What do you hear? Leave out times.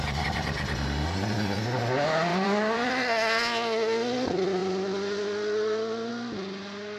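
Toyota GR Yaris Rally1 car's turbocharged 1.6-litre four-cylinder engine driven flat out on gravel: the revs climb hard and drop at each quick upshift, over and over.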